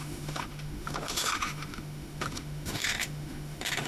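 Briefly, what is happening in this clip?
Scattered small clicks, taps and brief rattling scrapes of a toy model car being handled, turned over and set down, over a faint steady hum.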